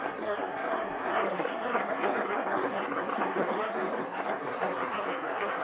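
Team of horses galloping and a stagecoach's wooden wheels rattling as it drives into a dirt street: a dense clatter of hooves that swells to its loudest mid-way and eases a little near the end. The sound is thin, as on an old film soundtrack.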